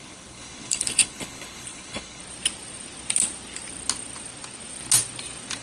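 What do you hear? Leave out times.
Precision screwdriver undoing tiny screws on a MacBook Pro's optical drive: a scattering of faint, irregular metal clicks and ticks.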